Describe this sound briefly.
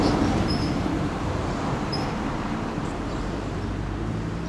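Street traffic noise.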